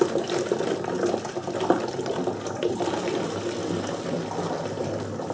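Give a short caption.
Apple juice pouring steadily from a carton through a plastic funnel into a 3-litre plastic bottle, filling it to ferment as cider.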